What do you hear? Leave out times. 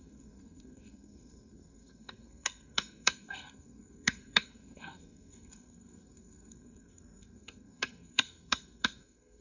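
Runs of sharp wooden knocks and clicks as green bamboo sticks are handled and tapped together by a campfire, three short bursts of several knocks each. Behind them a steady high insect drone.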